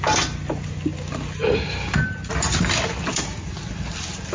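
Hand tools clicking and clinking against metal parts of a motorcycle engine being dismantled, a few irregular knocks with the loudest about two and a half to three and a half seconds in, over a low steady hum.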